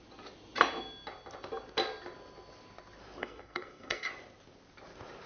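Light metallic clinks and taps as a brake pad, worn down to the metal, is worked out of a Yamaha Aerox scooter's rear disc-brake caliper. A few sharper clicks come about a half, one and a half and four seconds in.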